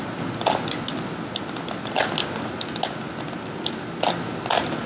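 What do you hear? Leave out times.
A Megaminx, a twelve-sided plastic twisty puzzle, being turned by hand: faint, irregular plastic clicks and clacks as its faces rotate, with a dozen or so sharper clicks scattered at uneven intervals.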